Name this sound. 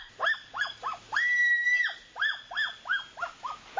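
animal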